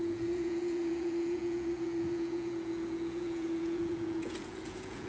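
Level crossing barrier machine running with a steady hum while the red-and-white barriers rise, stopping about four and a half seconds in, followed by a few faint clicks.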